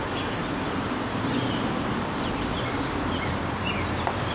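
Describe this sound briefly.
Outdoor ambience: a steady low background hiss with small birds chirping here and there.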